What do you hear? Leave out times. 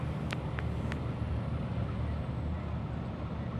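Mercedes-Benz OF 1623 RF bus's front-mounted diesel engine running under way, heard from inside the passenger cabin along with road noise.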